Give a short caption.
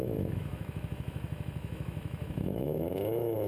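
Car engine idling steadily close by.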